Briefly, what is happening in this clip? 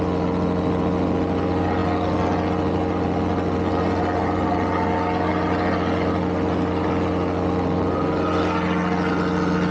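Polini Thor 130 single-cylinder two-stroke paramotor engine and propeller running steadily in flight at one even pitch, the engine running well on a new stator, ignition coil and spark plug.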